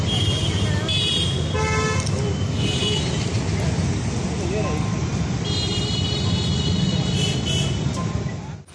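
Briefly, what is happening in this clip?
Roadside traffic.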